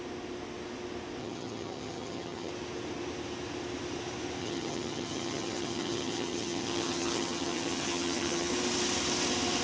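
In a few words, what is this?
freight train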